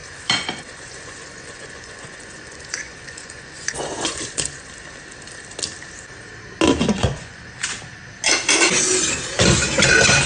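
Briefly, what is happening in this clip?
Kitchen sounds at a stove.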